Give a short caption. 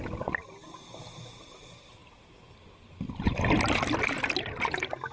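Scuba diver breathing through a regulator, recorded underwater.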